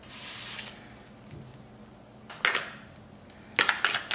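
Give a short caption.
Natto being stirred in its plastic tray and rice spread with a spoon.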